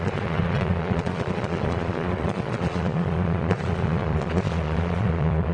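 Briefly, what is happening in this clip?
Aerial fireworks shells bursting in quick, overlapping succession during a fireworks display. The sharp reports follow each other densely over a continuous low rumble.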